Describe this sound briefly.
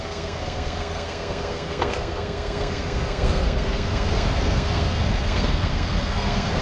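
Takeuchi TB260 mini excavator running as it works gravel with its bucket.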